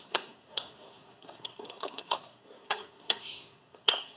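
Sharp clicks and metallic clinks of tools and parts being handled while a scooter is taken apart: an irregular scatter of knocks, the loudest about four seconds in, with a short hiss just after three seconds.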